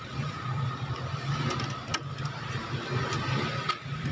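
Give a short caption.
An engine idling steadily with a low, even rumble, and a couple of faint clicks as a radiator cap is twisted shut.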